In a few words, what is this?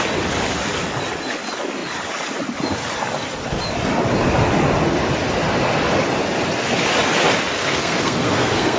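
ocean waves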